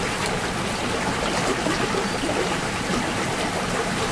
Ardeshir Palace, Fars Province, Iran. - Stream by the Ardeshir Palace
Stream flowing from a pond in the garden of the ruins of the Ardeshir Palace.
استان فارس, ایران, January 2019